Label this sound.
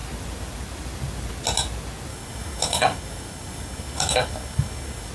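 computer mouse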